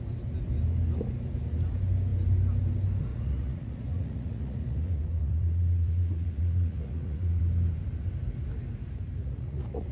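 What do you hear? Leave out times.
Low, steady rumble of a vehicle engine running, with faint voices in the background.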